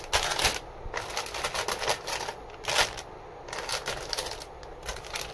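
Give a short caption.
Clear plastic bags around plastic model kit runners crinkling and rustling as they are handled and lifted out of the box.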